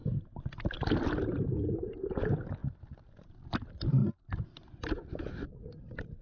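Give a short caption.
Seawater sloshing and gurgling in irregular surges over a camera bobbing at the sea surface, dipping in and out of the water.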